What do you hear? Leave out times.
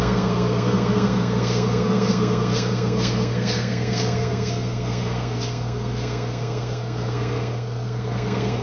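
Samsung dishwasher's drain pump running steadily after a cancelled cycle, pumping the tub water out through the drain hose into a bucket.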